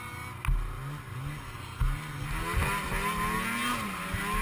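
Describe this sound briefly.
Snowmobile engine running under throttle on the sled being ridden.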